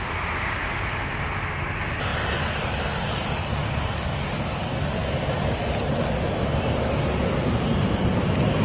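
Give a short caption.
Boeing 737-800 airliner on approach to land, the noise of its twin CFM56 turbofan engines growing steadily louder as it comes nearer.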